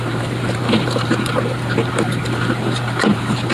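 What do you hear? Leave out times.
Scattered clicks and light rustling as sheathed electrical cable is worked by hand with a plastic-handled tool, with four sharper clicks spread through it. A faint steady hum runs underneath.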